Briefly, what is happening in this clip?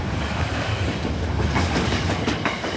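Intermodal freight train's container flat wagons rolling past, the wheels clattering over the track in a continuous run of knocks and clicks over a steady rumble.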